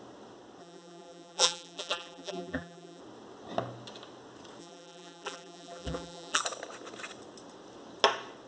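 Zorki 1 rangefinder camera being handled: sharp mechanical clicks and light knocks at irregular intervals, with a quick run of small clicks about six and a half seconds in.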